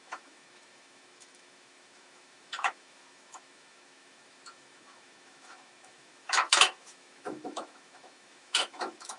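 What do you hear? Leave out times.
Metal lathe change gears and a screwdriver being handled while a gear is fitted onto the lead screw.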